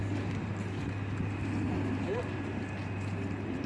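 A steady low hum with faint, distant voices over it, and a single sharp click just after the start.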